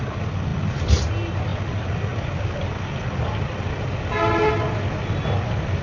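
Steady hiss of milk simmering in a pan on a gas burner. A vehicle horn gives one short toot about four seconds in, and there is a single click about half a second in.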